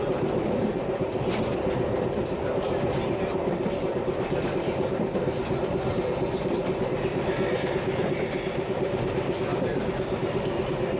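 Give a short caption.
Tram running along the track, heard from inside the driver's cab: a steady hum and rumble of wheels on rail.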